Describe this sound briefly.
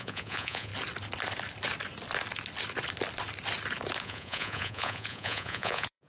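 Slime squeezed and pressed in the hands, a dense run of crackles and clicks.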